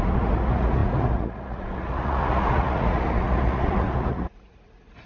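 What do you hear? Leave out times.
Loud road and wind rumble inside a moving car's cabin.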